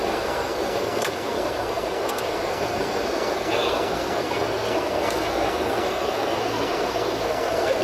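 Steady cockpit noise of a Boeing 747-400 in flight, a constant rush of air and engine noise. A single sharp click comes about half a second in, with a few fainter ticks later.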